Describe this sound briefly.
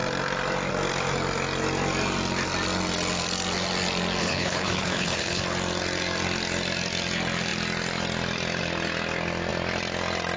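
Katinting longtail racing boat engine running flat out as the boat passes close.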